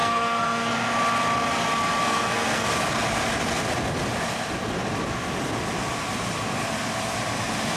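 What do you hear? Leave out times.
John Deere self-propelled forage harvester running under load while chopping corn for silage: a steady heavy drone with a few held whining pitches over it.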